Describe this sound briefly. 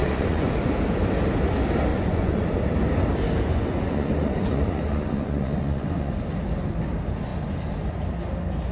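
R62A subway train pulling out along the express track, its running rumble and wheel-on-rail noise slowly fading as it draws away into the tunnel.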